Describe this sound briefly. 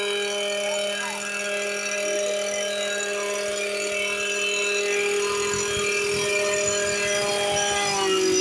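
Small two-stroke engine of a Stihl FS 120 brush cutter, fitted with a tiller attachment, running at steady high speed while cultivating soil.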